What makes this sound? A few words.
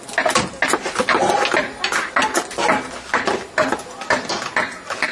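wood carving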